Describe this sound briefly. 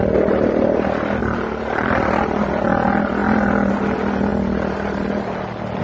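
Motorcycle engine running while riding over a rough dirt track, its note rising and falling with the throttle.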